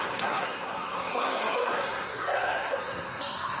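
A basketball bouncing on a hardwood gym floor a few times, with voices in the background, all echoing in a large gymnasium.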